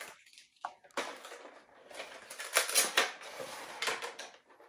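A cardboard Funko Pop box being opened at its bottom flap and the packaging worked loose: a dense run of cardboard and plastic rustles and clicks, loudest near the middle.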